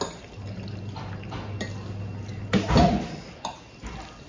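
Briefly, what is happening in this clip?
Close-up eating of instant noodles: wet slurping and chewing, with a few sharp clicks of forks on glass plates.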